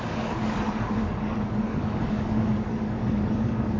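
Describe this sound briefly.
Vauxhall Monaro's V8 engine running with a steady low hum under tyre and road noise, heard from inside the car's cabin on the move.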